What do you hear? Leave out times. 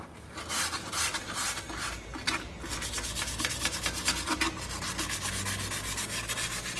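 Sandpaper rubbed by hand in quick back-and-forth strokes over the oil pan gasket surface of a Ford 4.6 V8 engine block, cleaning it for a new gasket.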